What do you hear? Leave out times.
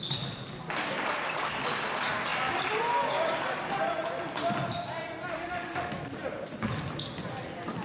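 Live high school basketball play in a reverberant gym: the ball bounces on the hardwood floor again and again, sneakers squeak in short sharp squeals, and players and coaches shout.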